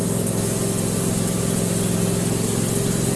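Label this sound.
motor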